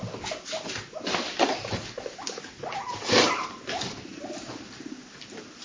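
Guinea pigs making a string of short, low cooing calls among scratchy clicks, with one louder call about three seconds in.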